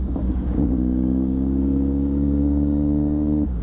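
Kawasaki Z900's inline-four engine, loud through a full-system Arrow exhaust with the catalytic converter cut out, running under steady throttle at around 40 km/h. Its note rises slowly, then dips briefly near the end before picking up again.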